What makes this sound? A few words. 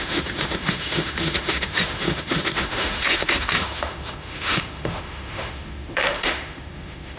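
hay rustling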